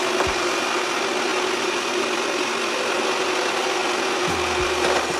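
Milling machine running steadily with a constant hum, its end mill cutting into a wooden rifle buttstock with a continuous hiss.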